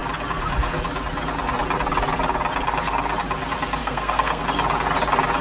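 Tractor engine running steadily, with the clatter of a farm elevator's moving parts.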